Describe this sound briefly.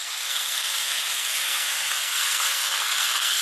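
Wide Fresno trowel on a long pole scraping steadily across fresh concrete, smoothing out the lines left by the bull float. It is pushed out across the slab.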